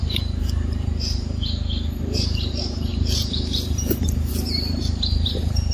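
Small birds chirping and calling in quick, scattered bursts, with a few brief whistled notes near the end, over a steady low hum.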